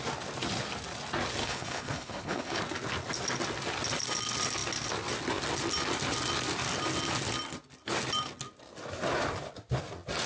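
Dry Choco Crunch chocolate cereal being poured into a bowl, the pieces rattling and clinking against it for several seconds, then a few shorter rustling sounds near the end.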